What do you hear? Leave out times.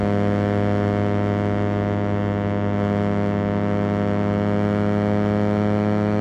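Suzuki GSX-R150's single-cylinder four-stroke engine running flat out at high revs, near top speed, in one steady, unbroken note.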